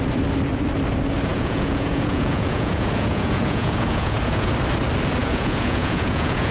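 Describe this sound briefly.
Motorcycle engine running at a steady cruise, its pitch rising and falling gently, under heavy wind rush on the microphone and tyre noise.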